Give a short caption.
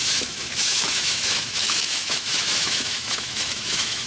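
Close rustling and scraping handling noise on a phone's microphone as the phone is moved about and rubbed against fabric.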